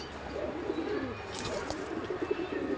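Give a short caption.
Domestic pigeons cooing over and over in low, wavering calls.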